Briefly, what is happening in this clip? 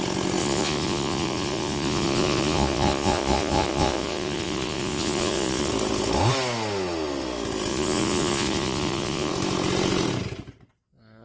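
Stihl 026 Magnum 49 cc two-stroke chainsaw engine running.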